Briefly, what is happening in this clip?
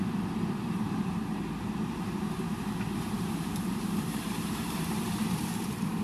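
JCB backhoe loader's diesel engine running steadily as the machine digs.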